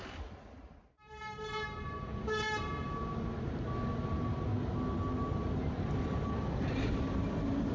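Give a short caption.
Hi-rail maintenance truck running on the rails toward the listener, its engine and wheel noise growing steadily louder as it comes close.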